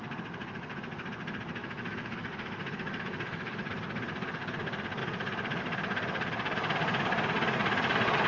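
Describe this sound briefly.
Miniature steam train approaching and passing close by, its wheels running on the rails.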